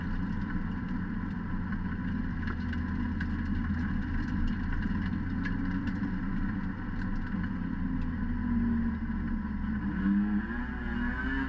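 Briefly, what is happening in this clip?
Lotus Exige rallycross car's engine at racing revs, heard from inside the cockpit. The revs rise and fall several times.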